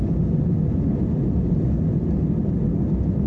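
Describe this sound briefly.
Airbus A320 rolling along the runway, heard inside the cabin from a window seat by the wing: a loud, steady low rumble of the jet engines and the wheels, with a faint steady hum over it.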